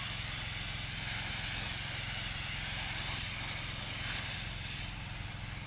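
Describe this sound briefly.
High-pressure spray hissing steadily from a hose wand as weeds are sprayed, with the low, steady hum of the Robin engine driving the sprayer pump underneath.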